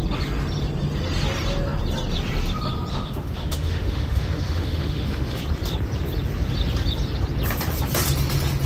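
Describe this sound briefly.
Birds chirping and chickens clucking, with a few sharp clicks over a steady low rumble.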